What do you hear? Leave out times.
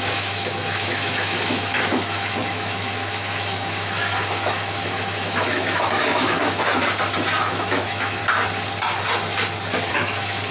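Pan of chopped onions, carrots and peppers in water boiling hard under a glass lid on high heat.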